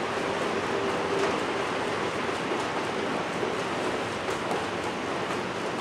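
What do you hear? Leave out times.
Steady background hiss.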